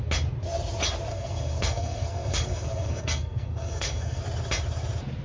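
Belt-driven metal-spinning lathe running with a steady low hum while a hand-held steel tool scrapes against the spinning sheet-iron pan blank. A sharp click repeats evenly about every three quarters of a second.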